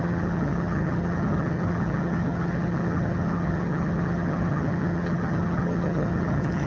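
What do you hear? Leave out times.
Tata Manza's Safire 90 petrol engine running at high revs near the car's top speed, heard inside the cabin. A steady drone holds level over a constant rush of noise.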